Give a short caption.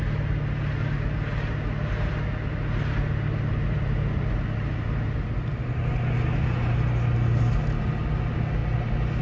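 Ford Mustang Mach 1 4.6-litre V8 engines running on the road, heard from inside one car's cabin.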